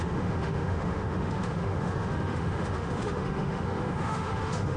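Steady low rumble inside a car's cabin with the engine running, with a few faint clicks over it.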